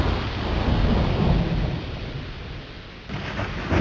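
Thunder rumbling over a steady hiss of rain. A loud rumble at the start dies away, and a second one swells near the end.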